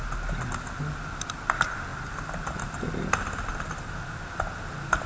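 Computer keyboard being typed on: a few scattered keystrokes with irregular gaps between them.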